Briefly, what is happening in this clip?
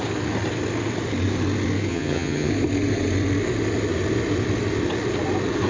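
Diesel engine of a Case backhoe loader running with a steady low drone while the machine works its front bucket through soil.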